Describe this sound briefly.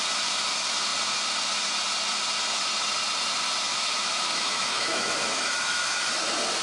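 CNC router spindle running at high speed while trimming a thermoformed plastic part: a steady high whine over a hiss.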